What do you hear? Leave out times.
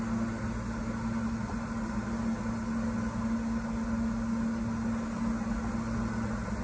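Subway train standing at the platform, its onboard equipment humming steadily with a low, even drone.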